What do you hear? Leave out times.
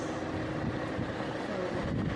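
City street ambience: a steady hum of traffic, with a few short low thumps.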